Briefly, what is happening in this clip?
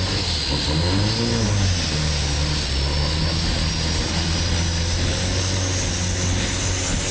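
Turbocharged Isuzu 4JJ four-cylinder diesel of a longtail racing boat running hard on a full-power pull, with a high whine that climbs steadily in pitch, over the rush of water.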